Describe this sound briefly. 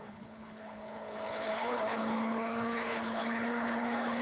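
Škoda Felicia Kit Car rally car's engine pulling hard through the gears.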